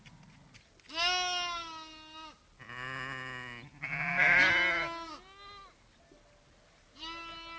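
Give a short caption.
Sheep and lambs bleating: about a dozen separate wavering calls, some deeper and some higher-pitched, with gaps between them.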